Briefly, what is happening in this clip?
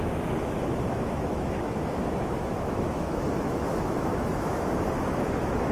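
Ocean surf on a sandy beach: a continuous wash of rolling waves, swelling as a few waves break.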